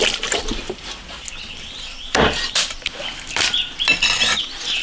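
Wet squelching of a hand rubbing marinade into a raw fish head, then a few sharp knocks, about four in three seconds.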